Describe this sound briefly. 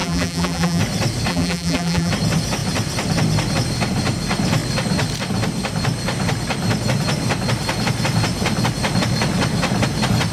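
Steam donkey engine running, its exhaust chuffing in a fast, even rhythm over a steady hiss of steam.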